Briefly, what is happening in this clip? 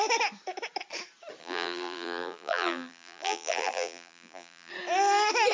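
Baby laughing in a run of short, high-pitched bursts with brief pauses between, several of them sliding up and down in pitch.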